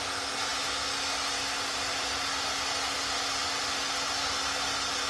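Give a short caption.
Steady fan-like whir with a low hum from a small electric melting furnace, running while molten copper is poured, with a few faint clicks.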